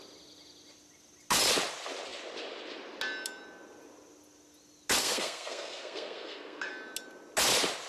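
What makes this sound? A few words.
rifle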